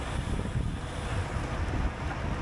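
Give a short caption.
Wind buffeting a GoPro's microphone on a moving racing bicycle: a loud, steady rumble.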